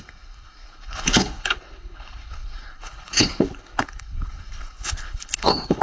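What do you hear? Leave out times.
Firewood being chopped with an axe: sharp wooden chops at uneven intervals, about nine in all, some in quick runs of two or three.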